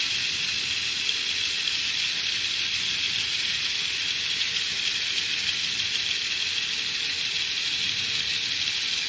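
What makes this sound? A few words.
toy motor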